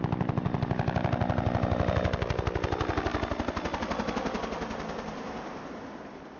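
UH-1 Huey helicopter main rotor beating in a fast, even blade slap, falling slightly in pitch and then fading away over the last few seconds.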